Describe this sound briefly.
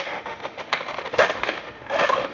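Cardboard toy box being opened by hand: tape and a sticker peeled off, flaps pulled open, with scattered clicks, taps and scrapes of cardboard.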